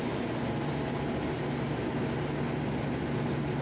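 Steady background hiss with a faint low hum, with no distinct events.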